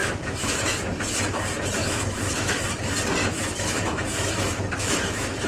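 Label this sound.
loader wagon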